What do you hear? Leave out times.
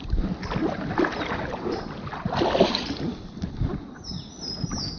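Creek water sloshing and splashing close by, with irregular knocks and bumps.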